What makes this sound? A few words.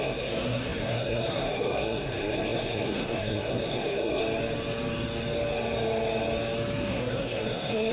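vacuum cleaner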